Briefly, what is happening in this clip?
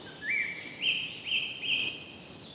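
Several songbirds chirping and singing in short phrases, with quick runs of repeated notes.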